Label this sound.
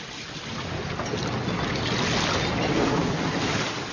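water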